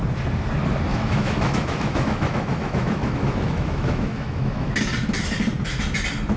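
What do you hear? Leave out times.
Pinfari ZL42 looping steel roller coaster heard from on board while the train runs the circuit: a loud, steady rumble and rattle of the wheels on the track.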